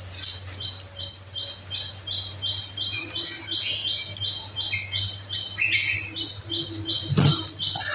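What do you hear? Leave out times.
Rainforest insect chorus.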